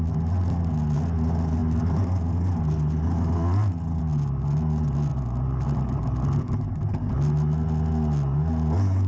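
Off-road motorcycle engine running under load. The note rises and falls as the throttle is worked, easing off about three and a half seconds in and again near the end before picking back up.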